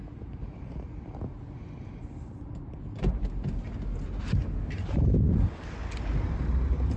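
Car door being opened: two sharp latch clicks about three and four and a half seconds in, then a heavier low thump. After that a steady low rumble from outside comes in through the open door.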